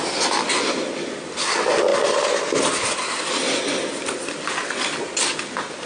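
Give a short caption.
Pages of a glossy printed art catalogue being turned by hand, one after another: irregular paper rustles with sharper flicks and slaps as pages flip over and settle.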